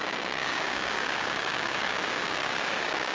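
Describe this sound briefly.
Electric RC helicopter in flight heard from its onboard microphone: a steady rush of rotor wash and wind with a faint wavering motor whine.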